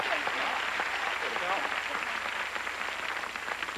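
Studio audience applause, a steady dense patter of many hands, with faint voices under it.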